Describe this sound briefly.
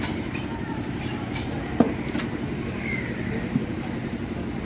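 A heavy fish-cutting knife chopping through a fish on a wooden block.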